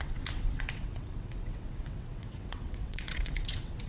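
Hands handling a plastic webcam and its cable, making small crackles and clicks: a few near the start and a short cluster about three seconds in.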